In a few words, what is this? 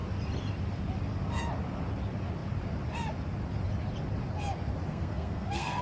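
magpie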